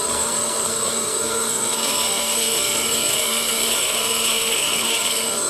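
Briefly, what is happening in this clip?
Schaublin 102 lathe running with a steady high whine while a high-speed steel boring bar bores out the centre hole of a brass barrel cap.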